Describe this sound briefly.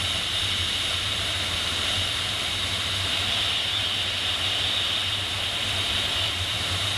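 Steady rush of airflow over a PIK-20 sailplane and its externally mounted camera in gliding flight: an even hiss over a low rumble, with no change in level.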